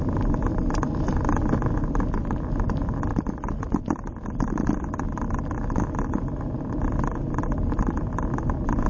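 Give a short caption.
Steady ride noise from a Scott X40 cross-country mountain bike rolling along a tarmac lane: tyre rumble and wind on the camera's microphone, with frequent small rattles and knocks from the bike.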